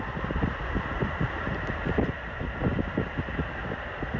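Wind buffeting a phone's microphone at an open car window while the car drives along, in irregular low gusts over a steady rush of road and engine noise.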